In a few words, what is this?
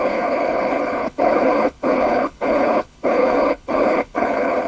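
CB radio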